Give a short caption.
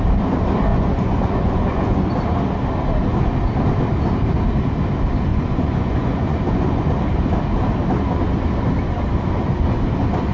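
Sotetsu commuter train running along the line, heard from inside the front car behind the driver's cab: a steady rumble of wheels on rail with clickety-clack from the rail joints.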